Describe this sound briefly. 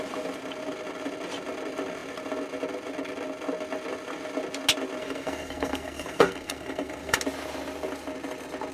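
Knife slicing garlic cloves on a wooden chopping board, a few sharp knocks over a steady hum.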